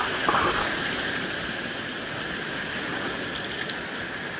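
Steady wash of sea surf against a rocky shore, with a few light clicks in the first half second.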